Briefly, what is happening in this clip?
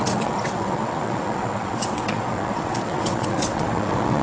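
Ratchet wrench clicking in short irregular runs while turning a rusted suspension bolt at the front wheel knuckle, over steady background noise.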